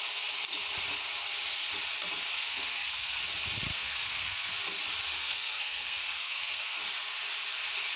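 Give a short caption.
Potatoes, cauliflower and peas sizzling steadily in hot spiced oil and masala in a pan, a little water just added.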